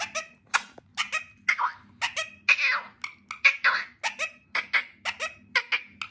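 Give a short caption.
Indian ringneck parakeet chattering and babbling in a rapid, unbroken string of short, high-pitched, laugh-like syllables.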